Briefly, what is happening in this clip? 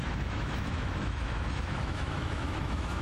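Freight train's boxcars rolling past: a steady, loud rumble of steel wheels on rail.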